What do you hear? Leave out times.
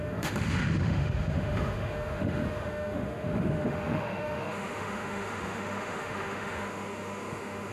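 An armoured vehicle's engine runs loud and steady with a constant whine.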